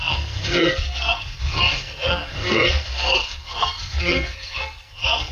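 A person's voice in short, irregular sounds, over a low steady rumble.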